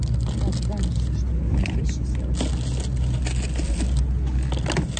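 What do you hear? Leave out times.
Wind rumbling on the microphone outdoors, with scattered clicks and rustles of plastic grocery packaging being handled in a metal shopping cart.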